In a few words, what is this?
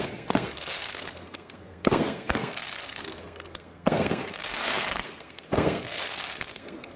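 fireworks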